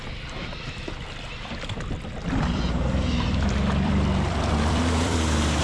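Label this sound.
jet ski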